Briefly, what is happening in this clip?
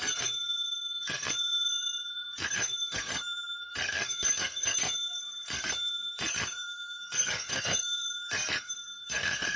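Chrome dome bicycle bell on a handlebar, rung over and over with its thumb lever.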